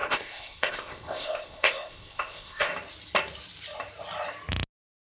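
Wooden spatula stirring and scraping beef keema around a metal frying pan, with repeated scrapes and knocks against the pan over a steady sizzle of frying. The sound cuts out briefly near the end.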